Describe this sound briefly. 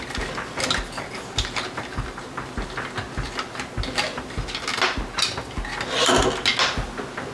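Irregular small clicks and rustles of hands handling flat ribbon cables and threading them through a 3D printer's frame.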